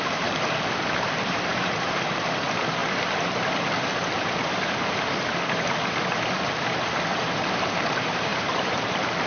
種瓜坑溪, 埔里鎮 Nantou County, Taiwan - stream
Brook, In the river, stream
Zoom H2n MS+XY